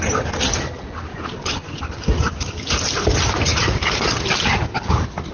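Several dogs running and playing together: scattered thumps and short dog sounds, with no sustained barking.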